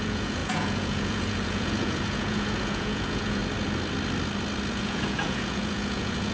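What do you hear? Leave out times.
Diesel engine of a CAT 308E2 CR mini hydraulic excavator running steadily, its note shifting a few times as the boom and arm are worked.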